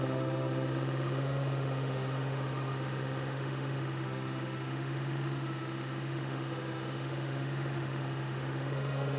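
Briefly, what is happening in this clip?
Outboard motor with its cowling off, running on a garden-hose flushing hookup.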